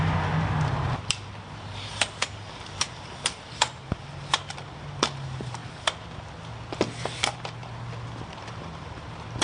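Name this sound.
clicks and motor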